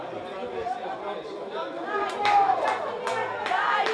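Several people's voices talking and calling over one another at a youth football pitch, with a run of sharp clicks from about halfway through.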